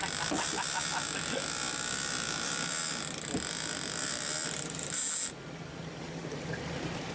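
Boat engine running with a steady hum under a loud hiss, which cuts off suddenly about five and a half seconds in; a few short knocks in the first couple of seconds and one more midway.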